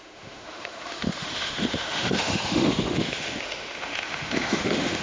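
Mountain bike tyres crunching and crackling over sandy gravel track as riders come past, with many small sharp clicks; it grows louder about a second in and is loudest through the middle as a rider passes close.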